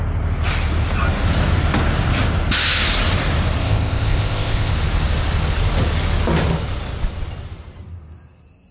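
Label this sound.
cricket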